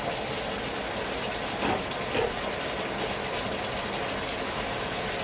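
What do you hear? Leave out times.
Water boiling hard in a very hot frying pan just after boiling water is poured in from a kettle: a steady bubbling hiss.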